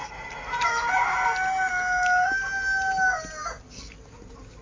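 A rooster crowing once: one long call of about three seconds starting about a second in, stepping slightly higher in pitch partway through.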